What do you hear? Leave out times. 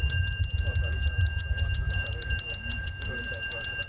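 Balinese priests' brass handbells (genta) rung continuously with a fast, even shimmer of high ringing tones, over a steady low rumble.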